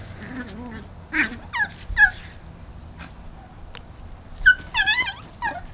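Chihuahua making high-pitched yips and whines in short bursts while it pounces at a ball. The calls come in three clusters: a few early, a rapid run about four and a half seconds in, and another near the end.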